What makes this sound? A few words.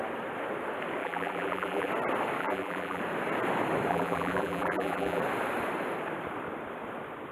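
waves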